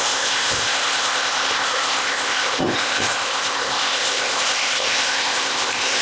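Broccoli and carrots sizzling in a hot pan as cornstarch slurry is poured in and stirred with a wooden spoon. The spoon knocks against the pan twice about two and a half seconds in.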